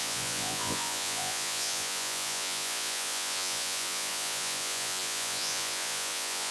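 Steady, even hiss of outdoor background noise, with a few faint short notes and a soft knock about half a second in.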